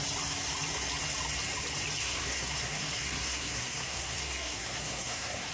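Shallow stream running and trickling over stones, a steady even water sound, under a steady low hum.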